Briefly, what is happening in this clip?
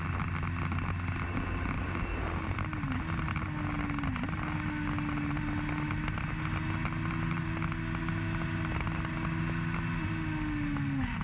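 Open-wheel race car's engine running hard at high revs, heard onboard, its pitch dipping sharply a few times and climbing back as the driver changes gear.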